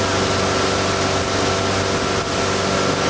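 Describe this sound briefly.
Tow boat's motor running steadily at speed, a constant drone over the rush of water and wind.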